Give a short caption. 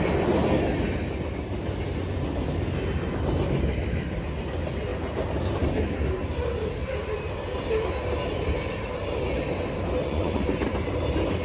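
Freight train cars rolling past at close range.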